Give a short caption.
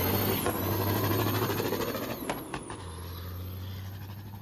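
A truck's Detroit diesel engine under hard acceleration. It pulls up through several gear changes, the engine note dropping at each shift, with a high rising turbo whistle over it.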